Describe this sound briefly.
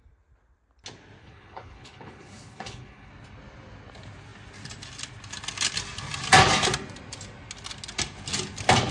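Bread being taken from a hot oven.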